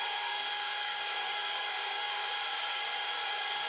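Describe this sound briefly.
Metal lathe running at steady speed while turning a small shaft, a constant whine of several even pitches.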